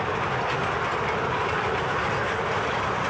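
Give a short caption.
Freight train's boxcars and tank cars rolling steadily past, steel wheels clicking over the rail joints.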